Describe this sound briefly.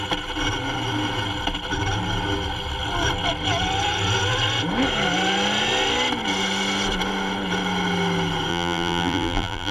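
Kawasaki Z750's inline-four engine under way.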